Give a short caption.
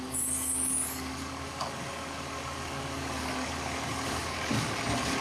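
Side-loader garbage truck working a kerbside bin.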